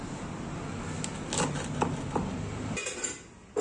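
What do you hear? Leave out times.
Metal pizza-cutter wheel clinking and scraping on a wooden serving board over kitchen background noise.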